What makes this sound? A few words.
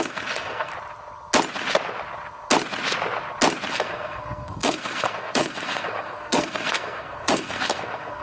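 rifle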